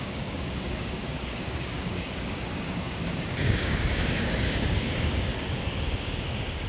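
Flood-swollen urban stream running high and fast: a steady rushing wash of water. It gets louder and brighter a little under three and a half seconds in.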